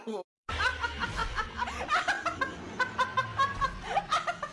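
A person laughing in quick repeated bursts, starting after a brief silence about two-thirds of a second in.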